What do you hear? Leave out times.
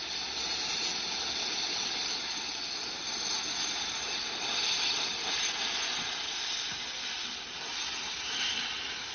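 Talyllyn Railway No. 7 'Tom Rolt', a narrow-gauge steam tank locomotive, pulling away with its train.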